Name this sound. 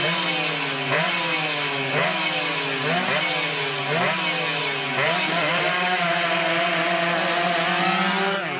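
engine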